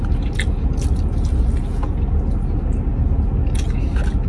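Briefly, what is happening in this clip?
A man chewing and biting into breaded vegan buffalo fingers, with scattered small wet mouth clicks, over a steady low rumble.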